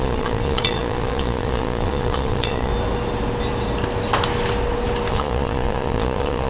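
A few light clicks and taps as a hand turns a motorcycle front wheel with its brake disc on a wheel stand, the sharpest about three and a half seconds in, over a steady hum.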